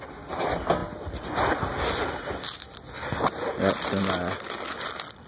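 Plastic parts bags crinkling and rustling as they are handled in a cardboard box, in irregular bursts of crackle.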